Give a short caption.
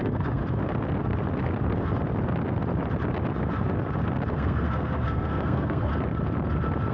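Steady engine and road noise with wind buffeting, heard from aboard an open-sided passenger vehicle driving along a road.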